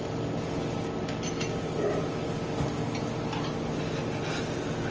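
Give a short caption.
Chopsticks and metal tongs tapping and scraping against a round tabletop grill pan as grilling vegetables are turned: a dozen or so short, scattered clicks over a steady hum.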